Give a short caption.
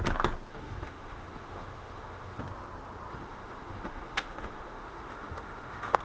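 An exterior door being opened.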